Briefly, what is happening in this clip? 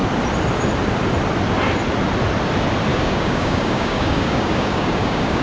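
Steady rushing wind and tyre noise from a mountain bike riding down a forest trail.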